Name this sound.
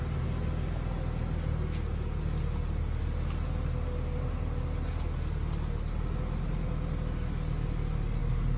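car exhaust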